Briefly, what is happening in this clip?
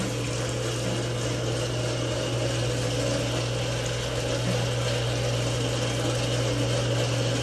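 Cooking-oil filtration machine's pump running with a steady low hum as it circulates fryer oil through its filter. Scattered sharp metal clanks and taps sound over it.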